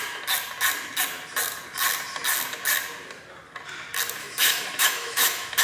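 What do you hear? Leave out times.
Ratchet wrench worked back and forth, tightening a fastener during reassembly: a few scattered clicks.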